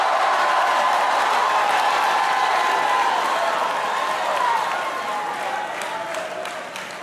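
Church congregation cheering and applauding in response to a call to shout, the crowd noise dying away steadily.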